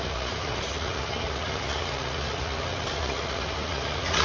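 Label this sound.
tractor engine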